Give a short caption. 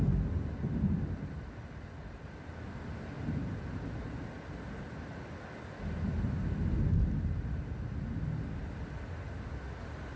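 Steady rain falling, with thunder rumbling over it.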